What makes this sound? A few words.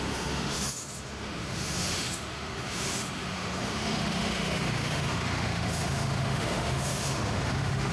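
diesel locomotive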